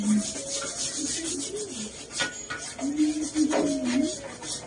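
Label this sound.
scrubbing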